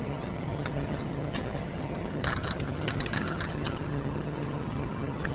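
Steady rush of white water pouring through a spillway, with a few short clicks in the middle.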